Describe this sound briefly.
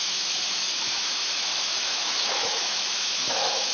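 A steady high-pitched hiss of outdoor ambience, with faint, scattered water splashes from a polar bear swimming and playing with floating toys in its pool.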